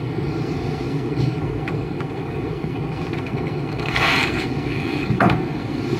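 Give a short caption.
Steady low room hum.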